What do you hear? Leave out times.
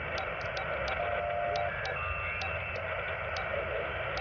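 Alinco DX-70 HF transceiver's receiver audio on the 40-metre band in lower sideband as the dial is tuned up the band: steady band hiss with brief whistles of passing signals, and a scatter of sharp ticks.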